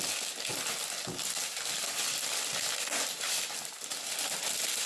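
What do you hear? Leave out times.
Black plastic mailer bag crinkling and rustling as hands handle it and pull it open.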